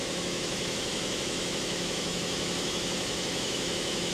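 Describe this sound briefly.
Mori Seiki MT-2000SZ CNC turning/milling center running its main spindle under C-axis control.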